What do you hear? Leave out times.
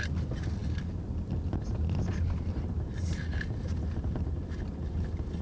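Steady low rumble of a car's engine and road noise heard inside the cabin.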